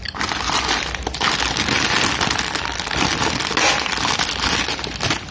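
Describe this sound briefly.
Clear plastic packaging bag crinkling continuously as it is handled and turned over.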